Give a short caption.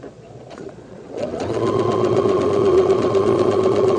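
Electric sewing machine stitching a seam through fabric while chain piecing.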